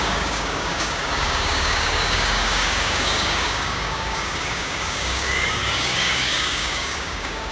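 Outdoor city ambience: a steady low rumble of distant traffic and general street noise, loudest over the first few seconds and easing off slightly after.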